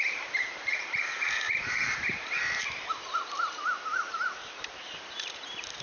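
Birds calling: a run of quick, high chirps, then a lower series of rapid rising-and-falling notes for about a second and a half.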